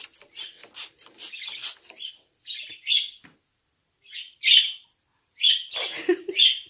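Small pet birds, a cockatiel and budgerigars, chirping in short bursts, mixed with short hissing squirts of water being sprayed over the cockatiel for its shower.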